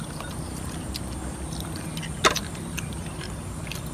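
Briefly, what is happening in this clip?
Eating sounds: chewing and small clicks of wooden skewers against a plate and sauce bowl.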